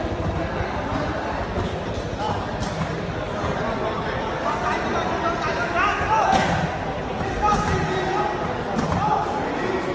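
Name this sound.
volleyball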